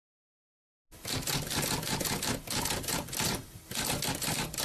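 Typewriter keys clacking in quick succession, about five strokes a second, starting about a second in after silence, with a brief pause a little before the end.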